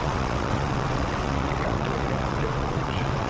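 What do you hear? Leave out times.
NASA Space Launch System five-segment solid rocket booster firing on a horizontal static test stand: a loud, steady rushing noise that does not change.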